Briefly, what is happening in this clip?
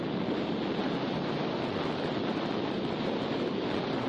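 Steady rushing wind noise from the airflow of a hang glider in flight, buffeting the glider-mounted camera's microphone.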